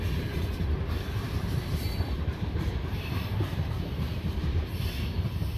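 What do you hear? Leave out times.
Railroad tank cars of a freight train rolling steadily past: a continuous low rumble of steel wheels on rail, with scattered clicks and clacks as the wheels cross rail joints.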